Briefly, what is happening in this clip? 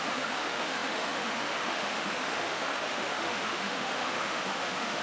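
Small waterfall pouring over rock and splashing into the pool below: a steady, unbroken rush of water.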